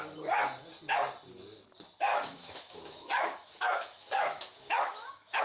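Boxer puppy barking repeatedly, sharp high barks about two a second with a short pause early on.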